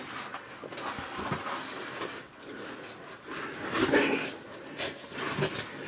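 Clothing and boots scraping and rustling against limestone as a person squeezes down through a narrow crevice, with a few short knocks and scuffs. The sharpest comes about four and a half seconds in.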